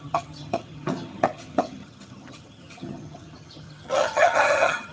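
Wooden pestle pounding chili-sauce ingredients in a wooden mortar, with sharp thuds about three a second that stop about two seconds in. About four seconds in, a loud bird call sounds for about a second.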